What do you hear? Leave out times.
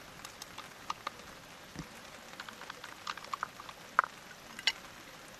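Scattered light clicks and taps of mussel shells being handled and opened by hand.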